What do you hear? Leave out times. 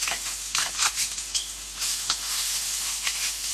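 Crab and vegetables sizzling as they fry in a pan.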